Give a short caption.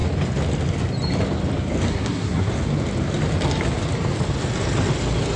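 Street traffic: cars driving past close by with their engines running, a steady low noise throughout.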